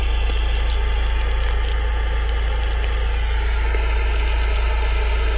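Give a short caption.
Open CB radio channel: steady receiver hiss with a strong low hum and several steady whistling tones, as the band is monitored for a reply to a call.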